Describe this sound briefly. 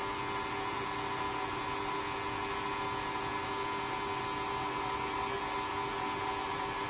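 Ultrasonic cleaning bath running: a steady electrical hum with several constant tones under a high hiss, unchanging throughout.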